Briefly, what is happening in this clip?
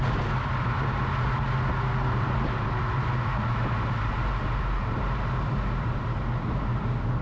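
LS1 V8 in a 1967 Chevelle on the road.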